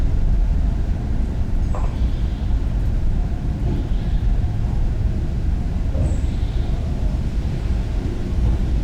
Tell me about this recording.
Tag der Deutschen Einheit (German unity day), churchbells in the yard, ambience, (Sony PCM D50, Primo EM172)